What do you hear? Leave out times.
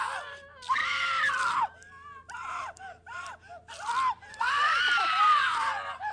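A woman screaming in terror, several long high screams broken by short pauses.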